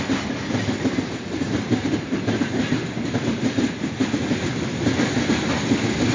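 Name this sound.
freight train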